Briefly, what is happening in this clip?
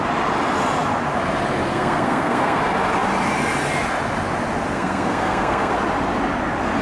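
Street traffic: road vehicles passing one after another, a steady road noise that swells and fades as each goes by.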